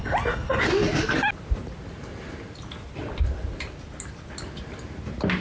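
A short vocal sound, then a cat pawing at water in a plastic bucket: faint small splashes and drips, with one louder splash about five and a half seconds in.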